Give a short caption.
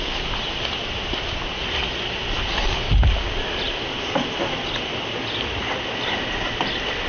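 Scattered light plastic clicks and knocks as an engine cover is worked down into a car's engine bay, over a steady high insect drone.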